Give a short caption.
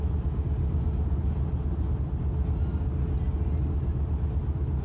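Steady low drone of a Moskva-type river passenger boat's diesel engine running under way, heard on deck, with a faint steady whine above it.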